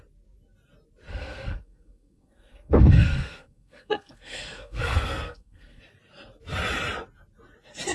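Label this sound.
human breathing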